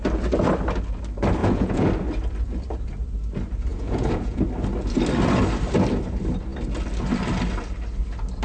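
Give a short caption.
A metal hand tool striking and scraping at the fire-weakened rock of a cave wall, chunks and gravel breaking off and crumbling to the floor in irregular bursts.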